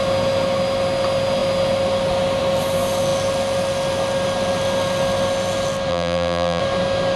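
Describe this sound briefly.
Vacuum pump running steadily for suction filtration through a Büchner funnel.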